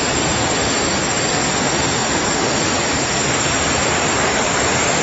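Steady rushing of a shallow river running over stones, with a faint, steady high drone of insects above it.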